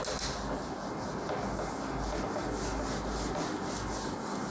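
A cloth wiping a whiteboard clean in quick, repeated back-and-forth rubbing strokes, most forceful at the start.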